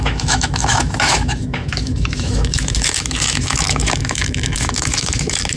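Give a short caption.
Trading card pack wrapper crinkling and tearing as it is pulled open by hand.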